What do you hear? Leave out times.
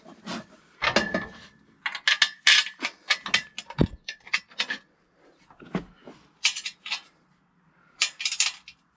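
Steel sawmill frame parts and nuts and bolts being handled: irregular metallic clinks, knocks and clattering, two of them leaving a short ringing tone.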